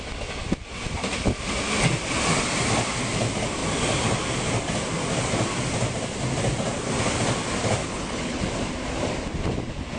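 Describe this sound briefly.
Meitetsu limited express electric train running through a station at speed without stopping, its wheels clattering on the rails.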